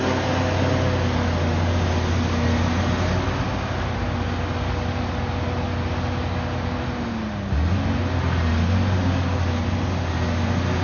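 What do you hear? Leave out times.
Hitachi Zaxis 670LCR hydraulic excavator's Isuzu six-cylinder diesel engine running steadily under digging load.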